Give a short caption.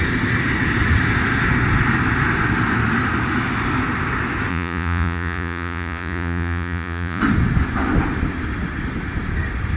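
Freight train of tank wagons rolling past.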